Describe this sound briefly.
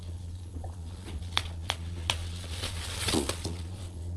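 German Shepherd popping bubble wrap with her mouth: sharp pops and clicks scattered throughout, with plastic crinkling and tearing as she pulls the sheets about, over a steady low hum.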